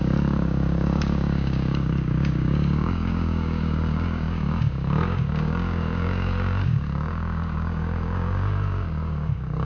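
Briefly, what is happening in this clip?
Dirt bike engines idling while the bikes are stopped.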